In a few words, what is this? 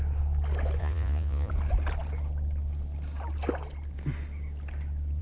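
fish splashing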